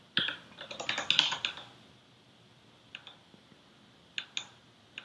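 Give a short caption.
Computer keyboard typing.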